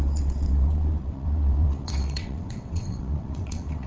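Small clicks and taps of a spinning fishing reel being handled as its parts are fitted back together, over a low rumble of hands on the reel; the sharpest clicks come near the end.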